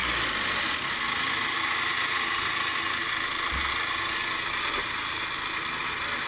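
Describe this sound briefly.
Diesel garden pulling tractor's engine running hard at high revs, its pitch wavering slightly.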